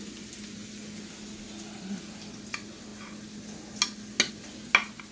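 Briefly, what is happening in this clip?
Food quietly sizzling in a pan on the stove over a steady low hum.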